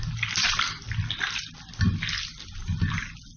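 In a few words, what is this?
food handling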